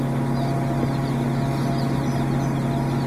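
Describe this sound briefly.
A large flock of young chicks peeping, many short high cheeps overlapping without a break, over a steady low hum.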